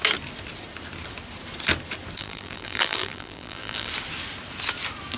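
Paper ephemera and journal pages being handled on a crafting table: a few brief rustles and taps, the loudest a little past halfway.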